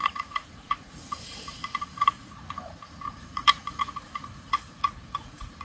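A grazing cow: a run of irregular short clicks and clonks, all at one steady pitch, the loudest about three and a half seconds in, over a faint low rumble.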